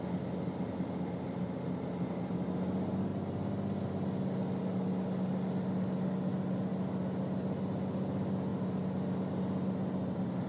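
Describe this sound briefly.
Light propeller plane's engine droning steadily, heard from inside the cabin during the approach and landing.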